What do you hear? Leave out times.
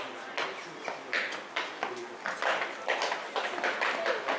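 Indistinct talking of nearby spectators, mixed with frequent short, sharp clicks and knocks.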